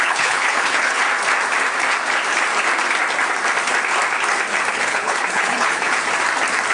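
A roomful of seated guests applauding steadily, many hands clapping at once.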